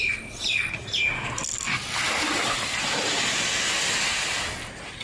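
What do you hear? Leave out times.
Soaked rice seed and water poured from a steel tub into a jute sack.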